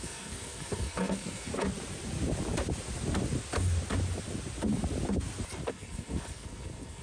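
A run of sharp knocks or chopping strokes at uneven spacing, roughly one to two a second, over a steady background hiss.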